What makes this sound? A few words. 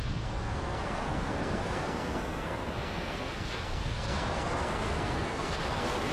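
ocean waves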